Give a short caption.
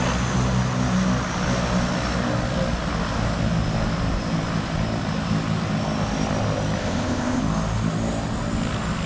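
Seaplane's propeller engines running steadily, a strong low drone under a thin high whine that drifts slowly up and down in pitch.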